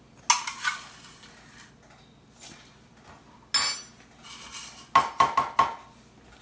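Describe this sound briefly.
A metal spoon scraping and clinking in a Soviet army aluminium mess kit, with the pot and its lid-pan knocked and set down in sharp metallic clinks that ring briefly.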